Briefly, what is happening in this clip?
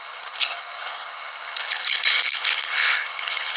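Loose beaver teeth clicking against each other and against stones as they are handled. Scattered light clicks.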